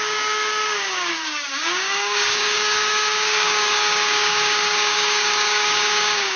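Electric motors of a Nerf Rival Nemesis, fed from a 3S LiPo through a MOSFET circuit, spinning up to a steady high whine. They wind down about half a second in, spin up again a second later, and run steadily until they wind down near the end.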